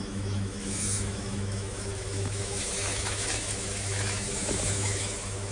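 Straw bedding rustling and hissing as a heavily pregnant mare goes down to lie in it, growing from about one and a half seconds in, over a steady low electrical hum.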